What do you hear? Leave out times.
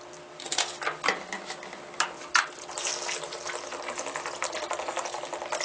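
Clicks, knocks and light clatter of things being handled on a table.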